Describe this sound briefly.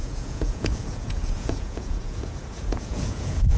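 Dry-erase marker writing on a whiteboard in faint, scattered short strokes.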